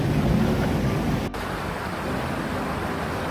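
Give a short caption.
Legs wading through a shallow stream, water splashing around them.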